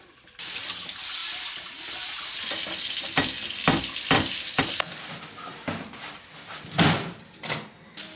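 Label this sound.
water tap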